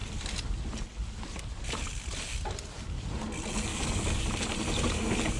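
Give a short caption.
Steel hardtail mountain bike ridden over dirt singletrack: a steady low rumble from the tyres and frame, with frequent short knocks and rattles over bumps.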